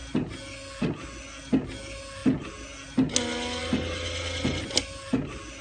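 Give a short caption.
Epson direct-to-garment inkjet printer printing onto a shirt.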